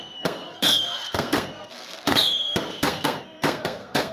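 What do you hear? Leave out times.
A rapid volley of aerial fireworks: sharp bangs and crackles follow one another throughout.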